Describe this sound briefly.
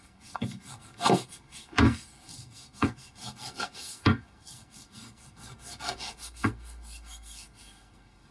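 Kitchen knife slicing a tomato into rounds on a wooden board: soft rubbing strokes of the blade through the fruit, broken by sharp taps at irregular intervals as the blade reaches the board.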